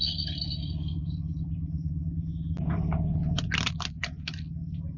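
Car engine running low and steady while a tyre rolls slowly over small rubber balloons on asphalt. There are sharp crackles and a squeak at the start, and a quick run of snaps about four seconds in as the balloons are crushed under the tyre.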